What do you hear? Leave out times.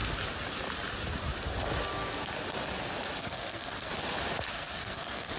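Steady rain falling on a wooded trail and into a puddle, with single drops ticking sharply now and then.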